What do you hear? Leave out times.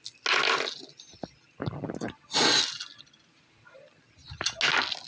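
Glass marbles clinking and rattling against each other and the tabletop as they are picked up and handled, in irregular bursts with quiet gaps between.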